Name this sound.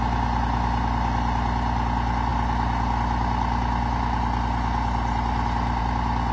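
truck engine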